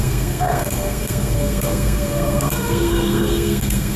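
A handful of faint computer mouse clicks, some in quick pairs, against near silence.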